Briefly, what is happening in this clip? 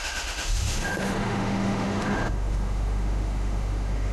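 Third-generation Toyota 4Runner's 3.4-litre V6 running with a steady low rumble as the truck drives off.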